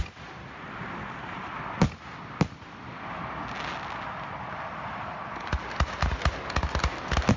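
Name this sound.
fireworks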